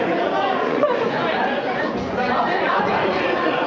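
Crowd of spectators chattering and calling out at once, many overlapping voices echoing in a large indoor hall.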